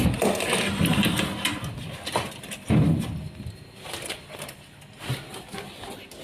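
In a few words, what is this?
handling noise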